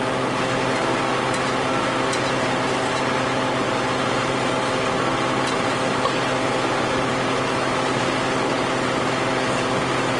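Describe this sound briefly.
Hydraulic power pack and pump running with a steady even drone, driving an H-beam hydraulic pile extractor's lifting cylinders as they pull a steel pile out of the ground under load.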